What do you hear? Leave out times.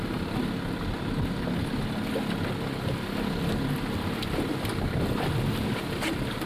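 Small outboard motor running low as an aluminium boat comes alongside a wooden dock, with wind on the microphone.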